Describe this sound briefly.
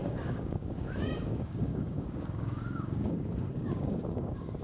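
Street ambience heard from a slowly moving bicycle: a steady low rumble of wind and road noise, with voices of people nearby.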